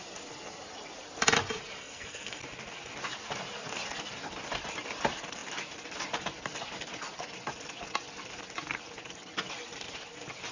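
Pan of simmering curry sauce with a steady sizzling hiss; chicken pieces are tipped in with a thump about one and a half seconds in, then stirred through the sauce with a wooden spoon, giving scattered small clicks and knocks.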